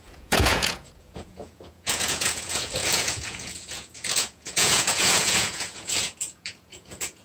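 A single heavy thump about half a second in, then a crisp packet crinkling and rustling as it is handled and passed between hands, with hands reaching into it for crisps.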